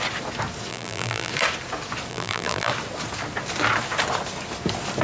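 Scattered soft rustles and light knocks of paper pages being turned and handled while people leaf through printed rule books.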